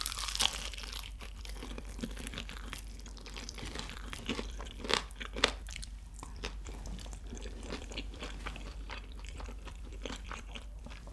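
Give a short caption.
Close-miked crunching and chewing of crispy fried chicken.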